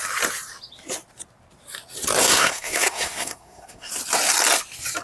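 A cardboard box of plastic hubcaps being opened and a wheel cover slid out of it: crunching, scraping cardboard and plastic in three stretches.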